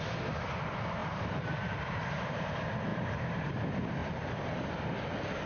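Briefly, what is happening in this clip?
Airbus A319 jet airliner taking off, its twin engines at takeoff power.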